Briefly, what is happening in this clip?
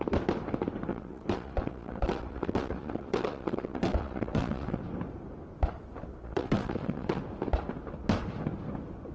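Fireworks display.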